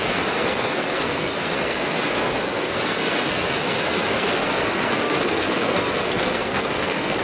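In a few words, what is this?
wind noise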